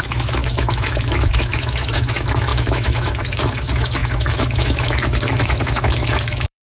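Cream sauce simmering in a skillet: a fine, steady crackle of small bubbles popping over a low hum, cutting off suddenly near the end.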